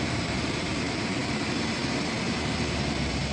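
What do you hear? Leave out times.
Truck-mounted crane's truck engine running steadily while the crane holds and lifts a heavy machine assembly.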